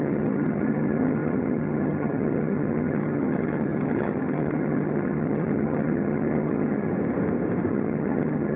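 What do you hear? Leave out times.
Steady jet engine and cabin noise inside a Boeing 767-400ER, heard from a window seat beside its General Electric CF6-80C2 turbofan as the airliner rolls along the ground at steady power. An even hum and rush with no rise in pitch or level.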